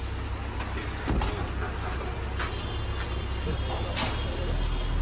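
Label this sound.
car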